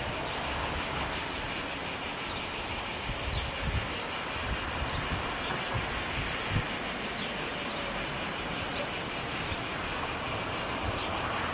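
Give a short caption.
Cicadas buzzing in a steady high drone.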